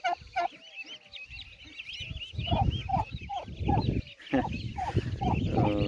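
Young domestic ducks calling as they walk: a steady chorus of short high peeps over lower short calls repeated every fraction of a second.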